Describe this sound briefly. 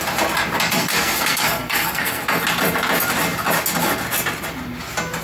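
Handling noise: a string of light, irregular clicks and taps with some rubbing as a hand works at the bottom of the machine's metal rear panel among its cables.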